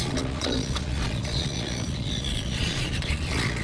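Steel Helicoil tap being turned back out of a freshly cut threaded hole by hand: a sharp metallic click with a brief ring about half a second in, then faint scraping of the tap in the threads.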